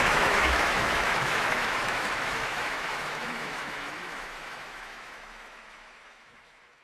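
Theatre audience applauding, the applause fading out steadily to silence near the end.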